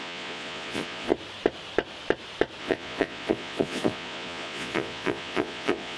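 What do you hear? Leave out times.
Hammer tapping the wooden side boards of a form filled with wet concrete.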